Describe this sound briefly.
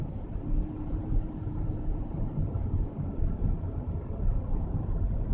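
Steady low rumble of a car in motion, heard from inside the cabin: tyre, engine and wind noise while driving along a road.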